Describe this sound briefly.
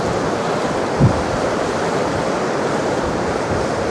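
Storm surf breaking and washing on the shore in a strong wind.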